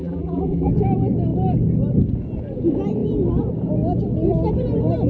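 Indistinct voices of several people talking over a steady low engine hum.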